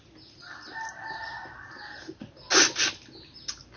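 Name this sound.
rooster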